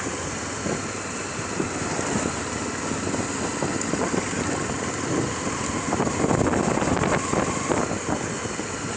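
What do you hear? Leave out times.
Motorcycle engine running as the bike rides through slow city traffic, its pitch drifting with speed, mixed with road and wind noise, picked up by a phone mounted on the handlebars.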